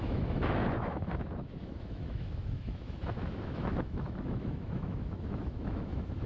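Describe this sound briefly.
Wind buffeting a GoPro microphone during a fast snowboard run, mixed with the board scraping over packed snow.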